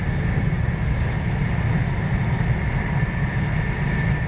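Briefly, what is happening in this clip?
Cabin noise inside a Joetsu Shinkansen Max Toki bullet train running at speed: a steady low rumble with a thin high whine over it, and a few faint clicks.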